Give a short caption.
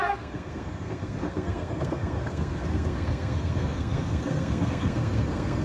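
Horn of a Boston MBTA 01400-series Red Line subway car sounding a few short blasts.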